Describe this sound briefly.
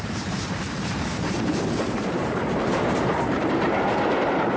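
Double-headed steam train, the GWR 4-4-0 City of Truro piloting the 4-6-0 King George V, approaching and passing close by. The coaches' wheels clatter over the rail joints in rapid clicks.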